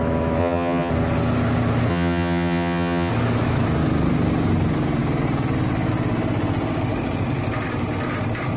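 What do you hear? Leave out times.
The 15-horsepower petrol engine of a BBT9000 wood chipper, just started on choke and exhausting through an extended side pipe, running steadily and loud.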